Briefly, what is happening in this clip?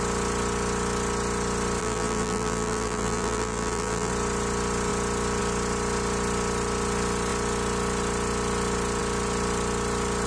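Hatlapa W 220 reciprocating air compressor running on test: a loud, steady mechanical clatter with a rapid, even beat.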